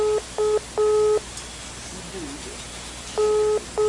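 Telephone ringback tone heard through a smartphone's loudspeaker: a steady mid-pitched tone in short double pulses. One pair sounds at the start and the next comes about three seconds later, with roughly two seconds of silence between: the call is ringing at the other end and has not yet been answered.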